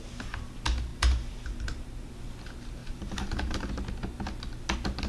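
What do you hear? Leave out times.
Typing on a computer keyboard.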